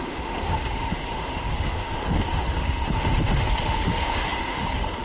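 ToSeven DM01 mid-drive e-bike motor pulling at full assist (level 5) on a dirt climb: a steady faint whine over the low rumble of tyres and wind on the microphone. The rumble is loudest about two to four seconds in.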